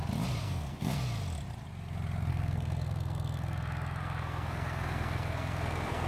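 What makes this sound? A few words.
motorcycle engine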